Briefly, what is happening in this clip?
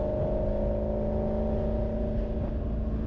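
1970 Ford Mustang's 428 big-block V8 pulling hard under acceleration at highway speed.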